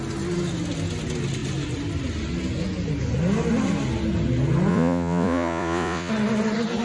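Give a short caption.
A pack of autocross buggies races through a dirt bend, several engines revving up and down over one another.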